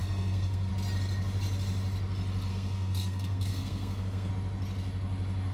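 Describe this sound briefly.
Steady low rumble of a loaded freight train running alongside.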